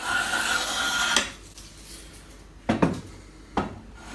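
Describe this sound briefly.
Restored bench hand plane shaving a wooden board.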